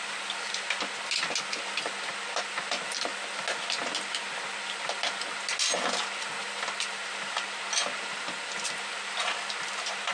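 Irregular sharp plastic clicks and knocks from the housing of a COM2003 steering column switch module as it is handled and taken apart by hand, with a louder snap about five and a half seconds in.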